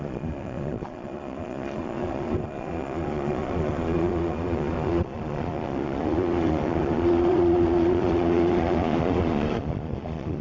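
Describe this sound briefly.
Electric train running past along the station platform.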